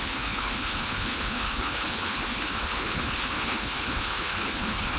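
Small rocky waterfall cascading into a pool, a steady, even rush of falling water.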